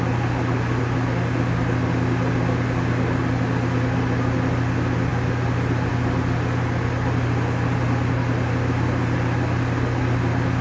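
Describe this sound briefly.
Steady low hum with a faint even hiss: room tone from a running appliance or the recording setup.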